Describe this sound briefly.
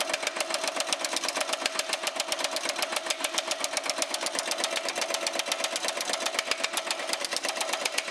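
Baileigh MH-19 power hammer running, its dies striking a sheet-metal panel in a rapid, even stream of blows, with a steady ringing tone from the metal.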